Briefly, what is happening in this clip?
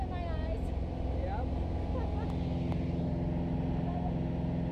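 Engine of a small single-engine jump plane droning loudly and steadily, heard inside the cabin.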